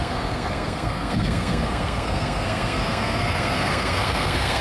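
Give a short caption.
Heavy truck traffic: a steady low rumble of diesel semi-trucks.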